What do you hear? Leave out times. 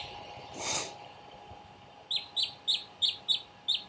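Duckling peeping.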